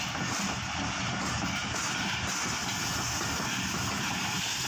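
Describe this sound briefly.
Diesel locomotive engine idling steadily, with the rumble of passenger coaches rolling past on the next track.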